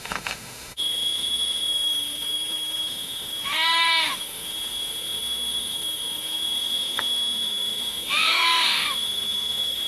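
Two drawn-out bleating animal calls, each under a second long and rising then falling in pitch, about four and a half seconds apart. They sound over a steady high-pitched buzz that starts abruptly about a second in.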